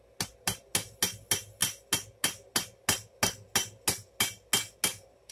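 Claw hammer striking a red-hot rebar tong half on an anvil, drawing the end out longer: a steady run of blows about three a second, each with a short metallic ring, starting after a few light taps and ending with a couple of lighter taps.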